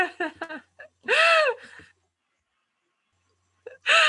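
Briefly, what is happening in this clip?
A woman's high-pitched squeals and gasps of laughter.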